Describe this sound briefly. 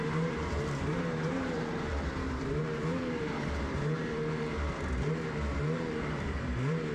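Turbocharged two-stroke 850 engine of a 2024 Ski-Doo Summit X Expert Turbo snowmobile, still warming up, its pitch rising and falling with light throttle as the sled moves slowly over bare pavement.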